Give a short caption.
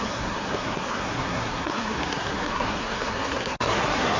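Steady rushing of river rapids running over rocks, mixed with rain.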